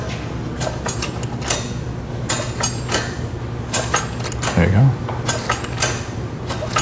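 Bench-mounted sheet metal shrinker/stretcher worked by hand, its jaws giving faint, irregular clicks about every half second as a strip of sheet metal is fed through in small bites. The metal is being worked slowly through the jaws to curve it without crimping.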